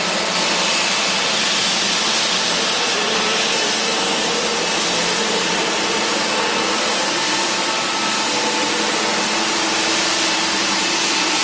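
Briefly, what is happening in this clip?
Salla 350BTSL2 floor scrubber-dryer running steadily while scrubbing a wet, soapy tiled floor: its brush and suction motors make an even whirring hiss.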